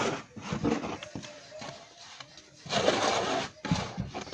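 Wooden stick stirring and scraping thick porridge in a large metal cooking pot, in irregular scraping strokes.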